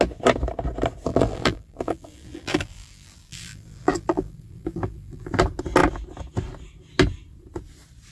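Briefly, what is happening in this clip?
Kia Sportage glove box stoppers being twisted back into their holes in the glove box side walls.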